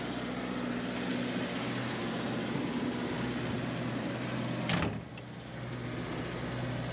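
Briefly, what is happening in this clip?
Austin 7 Ruby's four-cylinder side-valve engine idling steadily.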